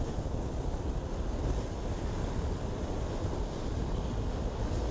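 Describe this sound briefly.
Steady, loud wind rush buffeting the camera microphone on a Honda CBR650F motorcycle at road speed, with the bike's running and tyre noise underneath.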